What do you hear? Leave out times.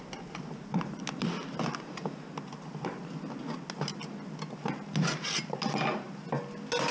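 Small screwdriver working on a slim metal optical (DVD) drive during teardown: scattered light metal clicks and taps.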